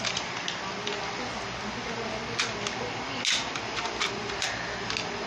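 Scattered light clicks and taps of hard plastic, a Beyblade being fitted onto its launcher ready for a launch, the loudest a little under three and a half seconds in.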